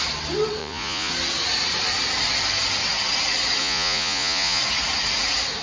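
WPL D12 RC truck's small brushed electric motor and gearbox whirring steadily as the truck drives slowly across the floor, fading about five and a half seconds in.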